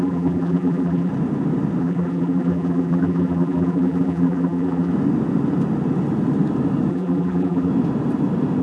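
Steady cabin noise of an Airbus A320 climbing out after takeoff: a constant low rumble of engines and airflow heard from inside the passenger cabin.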